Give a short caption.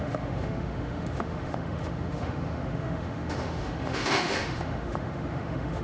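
Chef's knife tapping lightly on a plastic cutting board as carrots are diced.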